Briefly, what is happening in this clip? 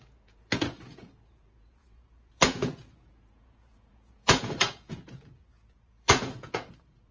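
A small sledgehammer striking a steel key-lock safe (Phoenix SS1180) over and over to force it open.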